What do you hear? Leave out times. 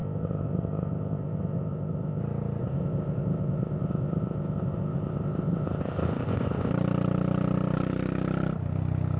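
Yamaha SR400's air-cooled single-cylinder four-stroke engine running under way through a Goods Tapered Cone slip-on muffler. Its exhaust note falls and rises several times with throttle and gear changes.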